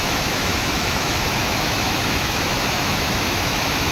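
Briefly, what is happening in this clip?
Waterfall cascades, water rushing over stepped rock terraces. It is a loud, steady rush with no breaks and no distinct events.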